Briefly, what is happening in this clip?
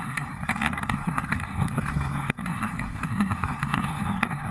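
Dog sled under way: a steady low rumble and hiss of the runners sliding over snow, with wind on the microphone. It stays even throughout.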